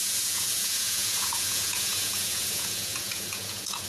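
Blended mango pulp poured into hot oil in an aluminium kadai, sizzling. The sizzle fades over the few seconds, with scattered pops and crackles growing more frequent near the end.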